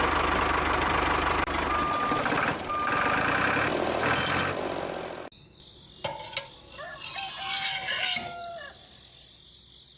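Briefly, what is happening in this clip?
Engine sound with a steady low hum, running in two long stretches.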